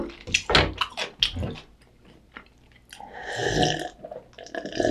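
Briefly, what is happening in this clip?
Close-up mouth sounds.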